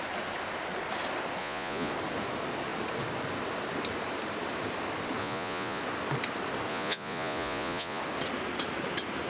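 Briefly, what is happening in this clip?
River rushing steadily.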